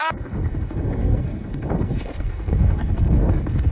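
Loud, steady low rumbling noise on a phone recording, starting abruptly about a third of a second in.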